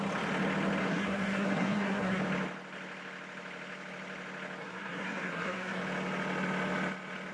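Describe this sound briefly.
Kubota compact tractor's diesel engine running as the tractor drives with its loader bucket down.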